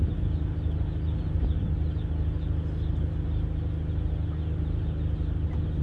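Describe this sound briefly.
Docked fast ferry's engines running with a steady low hum of several fixed tones.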